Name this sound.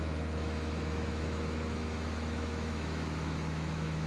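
aircraft engine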